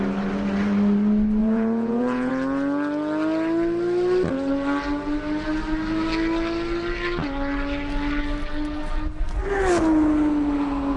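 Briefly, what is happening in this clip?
Porsche 991 GT3 RS's naturally aspirated flat-six with an iPE exhaust accelerating hard.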